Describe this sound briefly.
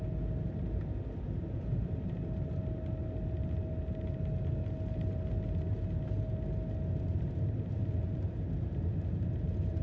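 Airbus A220-100's Pratt & Whitney PW1500G geared turbofan engines at taxi power, heard from inside the cabin over the wing.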